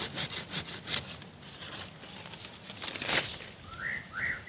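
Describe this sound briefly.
Leafy waru (sea hibiscus) bonsai branches rustling and crackling as they are gripped and pruned off, in a dense run of rapid snaps.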